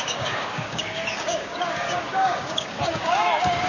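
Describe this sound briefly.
A handball bouncing on an indoor court floor, with repeated short thuds, while shoes squeak on the court and players' voices carry over the arena crowd.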